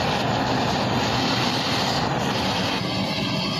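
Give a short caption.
Gas blowtorch, fed from a cylinder, lit and running with a loud steady rushing flame as it singes the hair off a cow's head.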